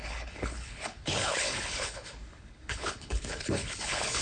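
Sheets of glossy vinyl and sticker paper rustling and crackling as they are handled and shuffled, in a few irregular bursts, the loudest about one and a half seconds in, with a few soft taps.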